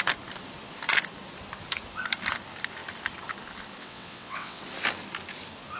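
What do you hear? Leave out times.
Small hard plastic fishing lures and their hooks clicking and clattering against the compartments of a plastic tackle box as they are handled.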